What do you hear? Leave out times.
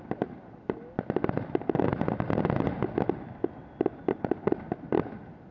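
Fireworks display.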